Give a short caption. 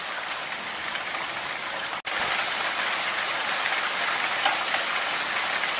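Heavy rain falling in a steady, dense hiss.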